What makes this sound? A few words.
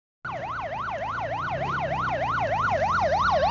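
siren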